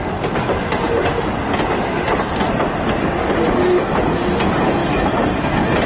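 Railroad passenger coaches rolling past close by, their wheels clicking over the rail joints in an uneven clatter.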